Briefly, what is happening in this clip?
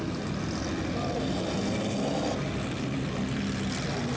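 Supercar engines running at low speed as the cars pull out, with a Lamborghini Murciélago's V12 passing close.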